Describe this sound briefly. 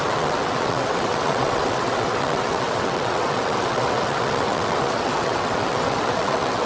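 Steady rushing of a river's water flowing over a rocky riffle.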